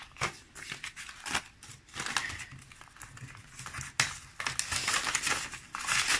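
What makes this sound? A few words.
paper rustling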